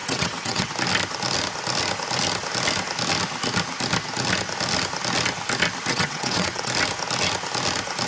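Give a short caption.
HO scale double-stack intermodal cars rolling past close by at speed, their wheels clicking rapidly and evenly over the rail joints.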